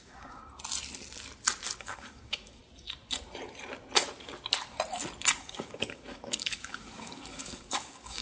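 Close-miked eating sounds: crisp crunching bites into a small fried hot dog, then chewing, with sharp, irregular crunches from about half a second in.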